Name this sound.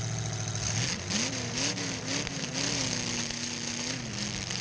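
car engine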